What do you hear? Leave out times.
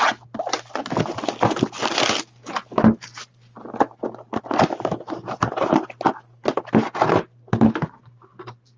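A sealed cardboard trading-card hobby box being torn open by hand: crackling, tearing wrapper and cardboard in irregular bursts, with sharp taps and handling knocks. A faint steady hum runs underneath.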